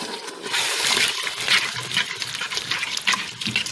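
Brinjal and radish masala sizzling and bubbling in the hot pan just after water has been poured in, with many irregular crackles.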